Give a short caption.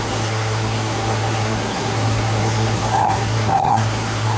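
Steady rush of a waterfall.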